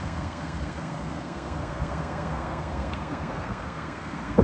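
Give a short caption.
Steady low rumble of vehicle traffic with a faint engine hum underneath.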